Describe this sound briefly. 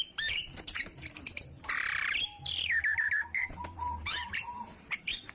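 Myna (jalak) calling: a rapid string of clicks and sharp whistled chirps.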